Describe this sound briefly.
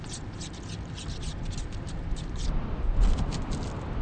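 Cooking gear being handled.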